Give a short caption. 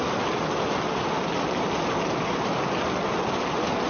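Steady rain falling, a dense even patter of drops splashing on a wet surface, unchanging throughout.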